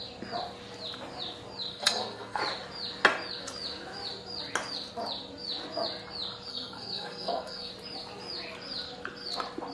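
Chicks peeping steadily, a high, falling chirp repeated about three times a second. A few sharp clicks or knocks cut in, the loudest about two and a half seconds in.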